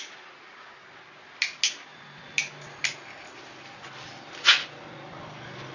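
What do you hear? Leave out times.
About a dozen sharp clicks and knocks of handwork.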